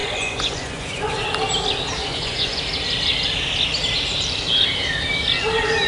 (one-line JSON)
{"title": "Seigy, France - Spring atmosphere", "date": "2021-04-29 18:30:00", "description": "Seigy, clearing wood oriented, late day with many nice birds\nby F Fayard - PostProdChahut\nSound Device 633, MS Neuman KM 140-KM120", "latitude": "47.25", "longitude": "1.39", "altitude": "109", "timezone": "Europe/Paris"}